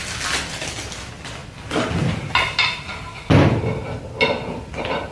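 Paper and plastic packaging rustling as small metal hardware is unwrapped, then metal parts clinking and knocking with a short ringing, the loudest a sharp thump a little past halfway.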